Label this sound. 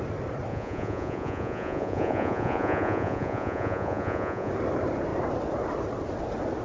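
jet engine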